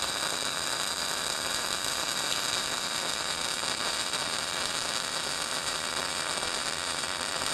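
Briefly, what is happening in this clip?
MIG welding arc from a DECAPOWER XTRAMIG 200SYN semi-automatic welder, running at its maximum settings (170 A, 19.7 V) on 0.8 mm wire, as it lays a fillet weld on a T-joint in 4 mm steel. The arc sizzles steadily and evenly, a sign that it is burning stably even at full output.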